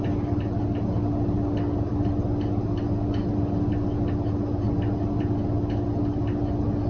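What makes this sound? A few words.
ticking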